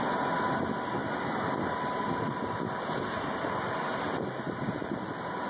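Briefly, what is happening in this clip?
Beta 38 hp marine diesel running steadily with the boat under way at a fast cruise, mixed with the steady rush of water past the hull.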